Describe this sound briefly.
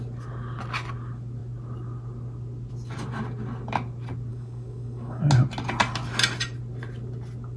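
Plastic model-kit fuel-tunnel rods being handled and pressed into their sockets in the thrust structure.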